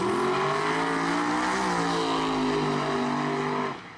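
Twin-turbo Chevrolet Nova drag car launching off the start line at full throttle. The engine note climbs quickly, then holds high and steady as it pulls away. The sound drops away suddenly near the end.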